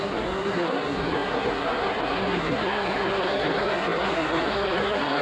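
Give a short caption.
Rio das Almas rushing over rock rapids.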